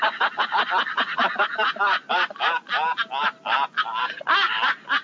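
Several people laughing hard in rapid, high cackling bursts. The sound is from an old radio broadcast taped off the air, with no high treble.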